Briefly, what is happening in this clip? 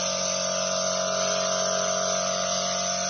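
Gravity-feed paint spray gun hissing steadily with compressed air as paint is sprayed onto a truck's body panels.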